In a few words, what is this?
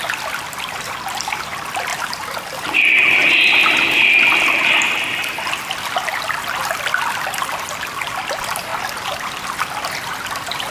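water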